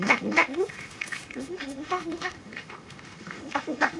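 An animal calling in quick, short, repeated yelps, several a second, easing off around the middle and coming back strongly near the end.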